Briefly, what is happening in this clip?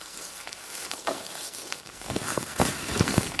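Rustling and swishing of a spring-loaded pop-up bed tent's mesh fabric and frame as it is handled and unfurled, with several louder swishes.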